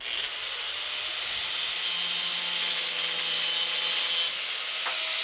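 Handheld power grinder spinning up and cutting through steel wire-rope cable: a steady high motor whine with a grinding hiss. There is a short sharp crack about four and a half seconds in, and the motor starts to wind down at the very end.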